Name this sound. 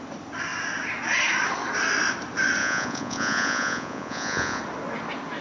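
crow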